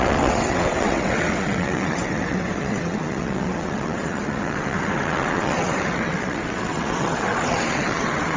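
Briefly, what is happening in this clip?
Freight train of car-carrier wagons rolling across a concrete viaduct overhead.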